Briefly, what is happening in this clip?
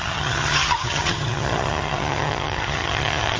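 Volkswagen Amarok 3.0 TDI V6 diesel pickup accelerating hard from a standstill.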